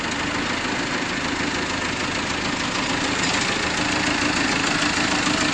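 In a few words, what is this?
forklift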